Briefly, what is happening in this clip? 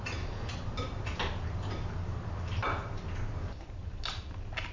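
A person eating at the table: chewing, with wooden chopsticks clicking against a porcelain rice bowl in many short ticks, over a steady low hum.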